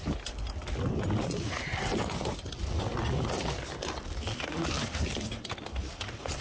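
Metal climbing hardware clicking and clinking against a steel lattice tower during a descent, at irregular moments, over a low rumble of wind buffeting the microphone.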